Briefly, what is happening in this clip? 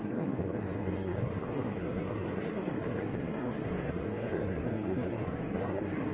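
Freight train of autorack cars rolling past: a steady rumble and rattle of steel wheels on the rails.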